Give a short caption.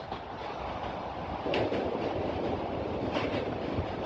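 A passenger train's coaches running at speed, heard from the open doorway: a continuous rumble with frequent clicks of the wheels over rail joints.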